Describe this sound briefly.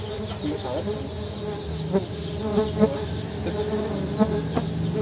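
Stingless bees (Tetragonula biroi) buzzing around their wooden hive box, with single bees now and then whizzing close past in short buzzes.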